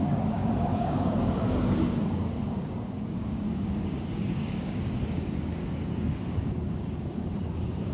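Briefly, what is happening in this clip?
Coach bus driving past close by.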